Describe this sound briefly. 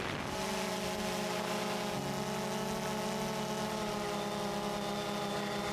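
Multirotor drone's electric motors and propellers humming close to the camera, several steady tones that step up and down in pitch as the throttle changes.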